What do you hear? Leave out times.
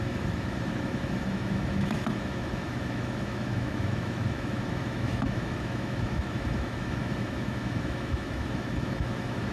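Fine-tip pen drawing on paper, heard faintly as a few short taps of the nib.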